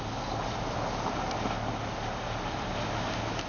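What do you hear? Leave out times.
Hummer H3 driving hard through a muddy puddle.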